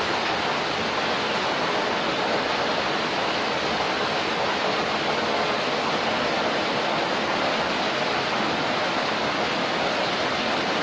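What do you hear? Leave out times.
Steady rushing of a large dandang steamer pot boiling hard over a wood fire, steam venting from it as rice cooks.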